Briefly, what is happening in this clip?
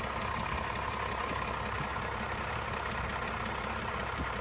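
First-generation 12-valve Cummins 5.9-litre inline-six turbo diesel idling steadily as it warms up after a cold start.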